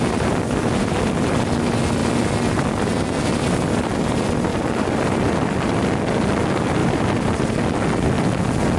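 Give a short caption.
3DR Solo quadcopter's motors and propellers running steadily, heard from the camera mounted on the drone itself, with a faint tone that wavers a little as it manoeuvres, mixed with wind noise on the microphone.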